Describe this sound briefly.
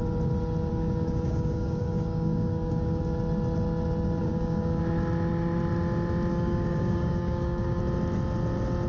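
Motorcycle engine running steadily at highway cruising speed, over wind and road noise.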